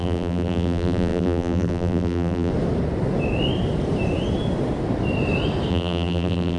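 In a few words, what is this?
machete chopping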